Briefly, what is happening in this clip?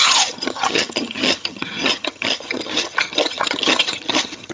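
Close-miked biting and crunchy chewing of fried tater tots in sauce.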